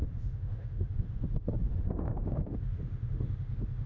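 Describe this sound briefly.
Polaris RZR XP 1000 side-by-side's engine running as it crawls over a slickrock crack, with a steady low rumble and wind on the microphone. Onlookers' voices come and go over it.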